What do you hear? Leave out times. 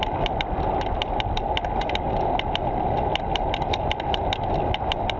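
Steady wind rushing over a bicycle-mounted action camera while riding, with a fast, irregular clicking rattle from the bike and mount over the rolling noise.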